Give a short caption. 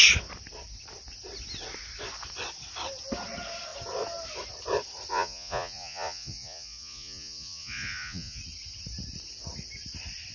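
Rural outdoor ambience: insects chirring steadily at a high pitch.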